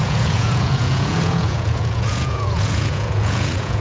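Several demolition derby cars' engines running and revving at once, many pitches rising and falling over each other, with a thin whine that glides down about two seconds in.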